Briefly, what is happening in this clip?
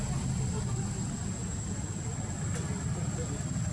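Steady low rumble of an engine running, with a constant thin high-pitched whine above it.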